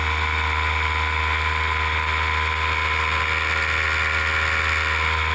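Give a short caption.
Paramotor engine and propeller running at a steady cruise throttle in flight, a constant drone that hardly changes in pitch.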